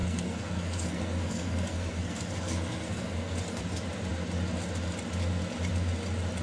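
A steady low mechanical hum, constant throughout, over a faint even hiss.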